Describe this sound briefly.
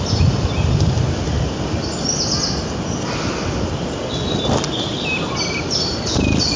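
Several small songbirds singing and chirping in quick high phrases, with a few short soft thumps.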